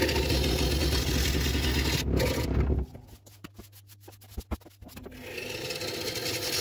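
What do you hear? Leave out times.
Turning tool cutting a spinning bowl blank of green, wet spalted ash on a wood lathe: a steady rasping scrape that breaks off briefly whenever the tool lifts from the wood, over the hum of the running lathe.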